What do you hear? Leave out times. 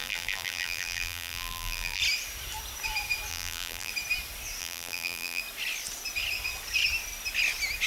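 Wild birds calling: a short, high note repeated steadily.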